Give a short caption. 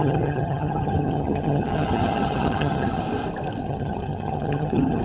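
Scuba regulator breathing heard underwater through a camera housing.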